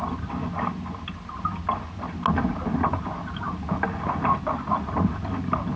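Water lapping and splashing against the hulls of a Hobie 16 catamaran sailing slowly in light wind, with scattered small knocks and one sharp click about two seconds in.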